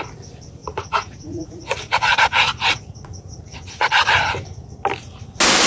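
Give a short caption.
Knife sawing through crisp grilled meat on a wooden cutting board, in short scraping bursts.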